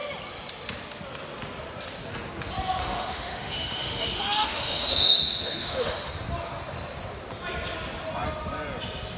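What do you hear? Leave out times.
Basketball game on a hardwood gym court: the ball bouncing, sneakers squeaking, and indistinct shouts from players and spectators echoing in the hall.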